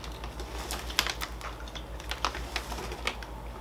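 Plastic snack packaging being handled, crinkling in scattered soft clicks and crackles over a low steady hum.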